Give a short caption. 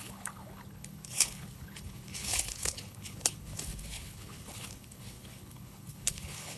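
Water sloshing, trickling and splashing around a man wading waist-deep through a muddy canal.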